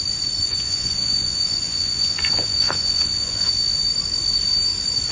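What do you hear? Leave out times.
Insects droning in two steady high-pitched tones.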